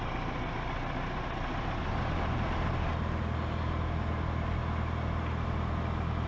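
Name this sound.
crane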